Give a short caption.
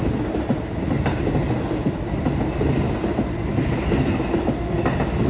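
A train passing close by: a steady, loud rumble of wheels on rail, broken by a few sharp clicks.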